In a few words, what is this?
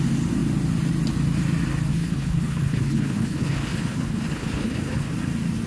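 vehicle engine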